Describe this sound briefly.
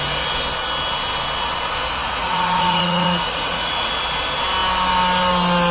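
Craftsman rotary tool running with a sanding drum bit, grinding a bevel into the edge of EVA foam. A steady high motor whine whose pitch dips a little and recovers as the bit is pressed into the foam.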